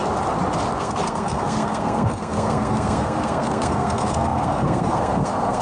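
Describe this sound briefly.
Dogs at rough play: panting and paws scuffling and pattering over dry leaves and wood chips, with many short crackles, over a steady background noise.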